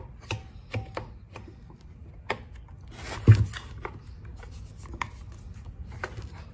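Plastic clutch housing being worked onto a Stihl trimmer's engine by hand: hard plastic clicking and scraping against the engine housing, with one louder knock about three and a half seconds in.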